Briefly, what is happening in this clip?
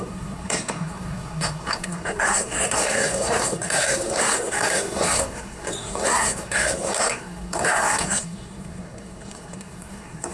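A metal spoon stirring and scraping around a metal pot of boiling rock-sugar syrup in repeated bouts of strokes, with the syrup bubbling between them. The syrup is being cooked down to drive off its water.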